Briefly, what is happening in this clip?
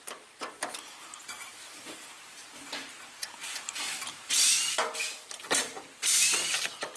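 Ratcheting wrench clicking in several short bursts as it loosens a battery terminal nut to disconnect the car battery.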